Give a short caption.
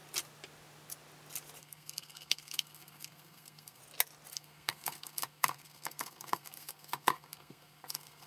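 Hard plastic parts of a Dyson DC62 dust bin clicking, tapping and knocking as they are handled and wiped, with short bursts of a microfiber cloth rubbing on the plastic.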